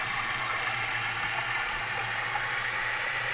Gdańsk, Poland - Hydrofon
Hydrofon - nagranie z nabrzeża.